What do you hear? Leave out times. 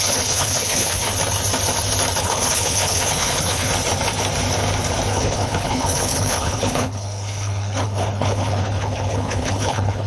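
Electric meat grinder switched on, its motor running with a steady low hum while the auger crushes hard-shelled M&M candies into a dense crunching rattle.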